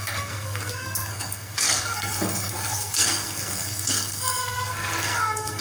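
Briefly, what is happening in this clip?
Puffed lotus seeds (makhana) sliding from a plate into a steel kadhai of hot ghee, with a light sizzle and stirring.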